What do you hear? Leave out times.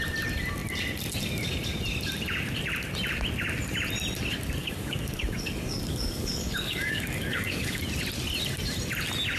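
Several wild birds singing, with repeated chirps and a few rapid trills, over a steady low rushing background.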